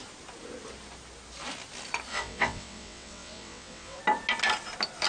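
A few light metallic clinks and taps of a wrench and bolt against the car's underbody, starting about four seconds in, while a bolt is fitted and tightened on a new front engine mount.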